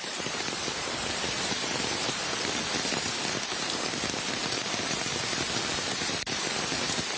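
Steady rain falling, an even hiss without pauses, starting a moment in, with a brief dip near the end.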